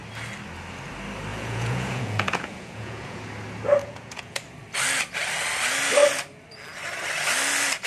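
A cordless drill-driver's motor is squeezed into short runs while the drill is tested. First come a few clicks of handling, then a run about four and a half seconds in, then several quick on-off pulses of the trigger near the end.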